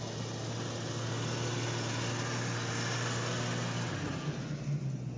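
Jeep Grand Cherokee's engine running steadily under light load as it crawls up a rocky dirt track and passes close by. The low engine drone breaks off about four seconds in, and the sound changes as the vehicle goes past.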